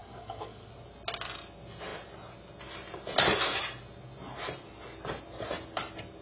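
Hands fitting the cover plate back onto an EV charger unit: scattered light clicks, taps and scrapes of hard parts handled and set in place, the loudest about three seconds in.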